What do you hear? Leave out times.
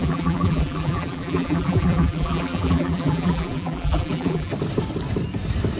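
Wind buffeting the microphone out on a small boat on the water: a low, uneven, gusting rumble.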